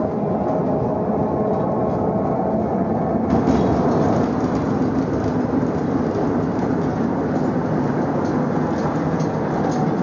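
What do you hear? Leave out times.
Running noise of an old freight tram heard from on board.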